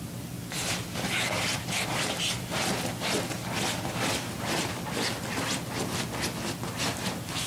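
Corgi puppy digging at a fabric dog bed: quick rhythmic scratching of paws on cloth, about three strokes a second, starting about a second in and stopping near the end.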